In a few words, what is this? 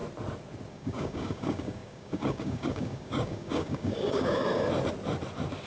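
breathing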